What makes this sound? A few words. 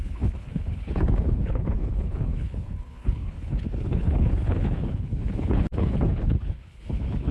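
wind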